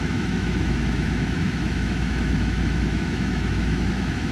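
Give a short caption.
Steady whir and air rush of a running air-conditioner blower.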